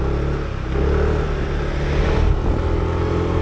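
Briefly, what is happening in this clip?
Yamaha motor scooter engine running under way, mixed with heavy wind rumble on the microphone.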